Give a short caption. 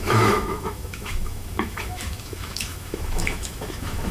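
Close-miked chewing, with wet mouth sounds, and a metal fork scraping and tapping on a ceramic plate, heard as scattered short clicks.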